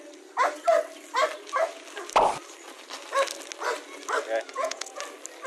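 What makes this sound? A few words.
dog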